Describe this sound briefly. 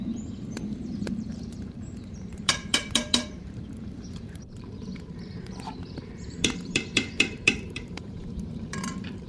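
Metal pots, lids and utensils clinking and scraping together on a cooking stove.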